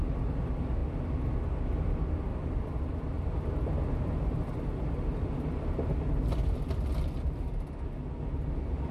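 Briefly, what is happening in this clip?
Steady low rumble of a 1-ton refrigerated box truck cruising at highway speed: engine and tyre noise as heard from the cab.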